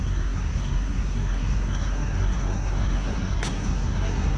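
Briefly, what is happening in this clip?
A steady chorus of crickets, one continuous high-pitched trill, over a low background rumble.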